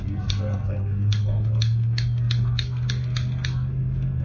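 Piezo igniter of a hand-held propane torch clicking repeatedly as it is being lit, about three sharp clicks a second, stopping near the end. A steady low hum runs underneath.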